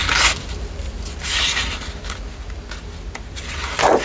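A hand rubbing and sliding a sheet of scrapbook paper, with two soft swishes, one near the start and one about one and a half seconds in.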